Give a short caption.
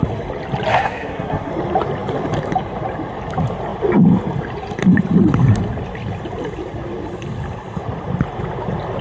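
Scuba regulator exhaust bubbles from divers breathing out underwater.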